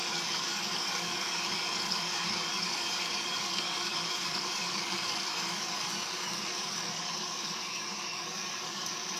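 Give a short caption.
KitchenAid stand mixer motor running at speed 6 with a food grinder attachment, a steady motor whine and gear hum as it grinds cubes of raw beef.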